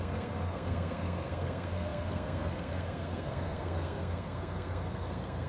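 Kubota DC95GM combine harvester running steadily while cutting rice, a constant low engine hum.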